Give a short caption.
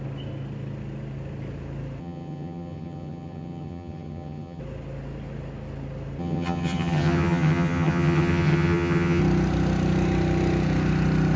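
Forklift engine running at a low steady idle.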